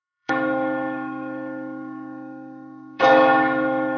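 Bell struck twice, about two and a half seconds apart; each stroke rings out with many tones and slowly fades.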